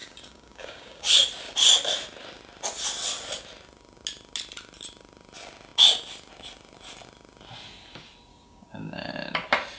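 A metal dip pen scratching across paper in a few short, separate strokes as letters are drawn in ink.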